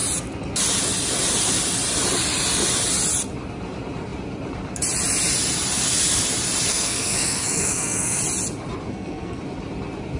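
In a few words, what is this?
spray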